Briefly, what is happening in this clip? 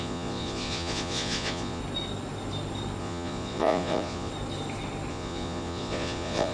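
A metal spoon clinking as palm sugar is spooned into a nonstick frying pan.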